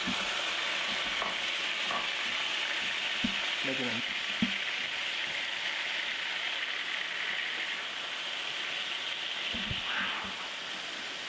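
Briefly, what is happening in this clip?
Raw ground beef sizzling in a hot, oiled cast-iron skillet. The sizzle starts suddenly as the meat is tipped in and slowly eases as it cooks. A few knocks and scrapes of a wooden spatula come as the meat is broken up.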